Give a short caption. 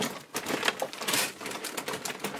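Cardboard and crumpled packing paper rustling and crackling as hands dig through a cardboard box, in a dense, irregular run of clicks and crinkles.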